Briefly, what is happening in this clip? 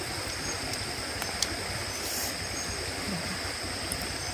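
Outdoor ambience of insects trilling steadily, with a few faint ticks.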